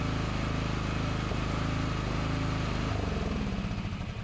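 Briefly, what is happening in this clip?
Briggs & Stratton engine of a riding lawn mower running, its pitch sagging and recovering several times.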